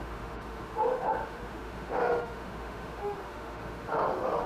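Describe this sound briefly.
Barking, like a dog's, in about six short, irregularly spaced barks.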